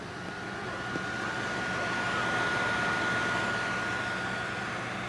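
Averatec laptop's cooling fan blowing: a steady airy hiss that swells to a peak about halfway through and then fades, with a thin steady high whine throughout.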